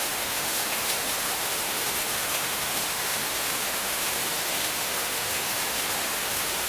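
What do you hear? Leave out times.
Steady rain: an even hiss dotted with the small ticks of individual drops.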